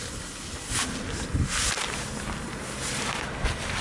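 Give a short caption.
Cloth rustling as a hooded training jacket is pulled off over the head.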